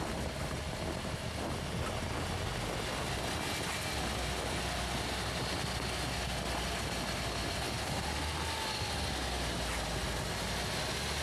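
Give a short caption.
UAZ Patriot SUV engine working under load as the vehicle ploughs through deep snow.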